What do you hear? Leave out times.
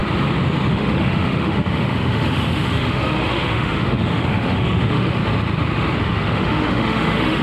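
Steady road traffic noise from close behind a rear-engined Hino RN coach: a low engine drone mixed with tyre and wind noise, with no sudden events.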